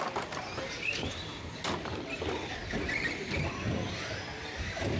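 1/10-scale 4x4 short-course RC trucks racing on an indoor carpet track: motors whining as they speed up and slow down, with tyre scrub and clatter, and one sharp knock about two seconds in as a truck hits something.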